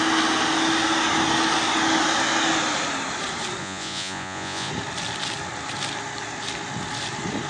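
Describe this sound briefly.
Claas Lexion 460 combine harvester running, with a loud steady whine over its engine noise.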